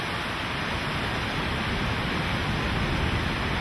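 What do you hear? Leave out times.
Hurricane-force wind and driving rain: a loud, steady rush.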